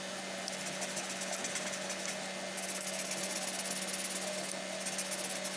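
Pencil scratching on drawing paper in quick strokes for a few seconds, pausing briefly midway, over a steady low hum.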